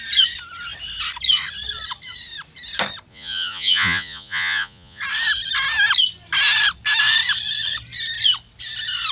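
Young long-tailed shrikes (cendet) giving a rapid run of harsh, raspy calls while being handled. A single sharp click sounds a little over two and a half seconds in.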